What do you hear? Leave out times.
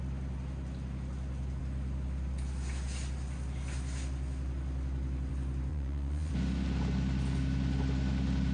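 Motor yacht's engine running steadily underway, a low drone with a steady hum.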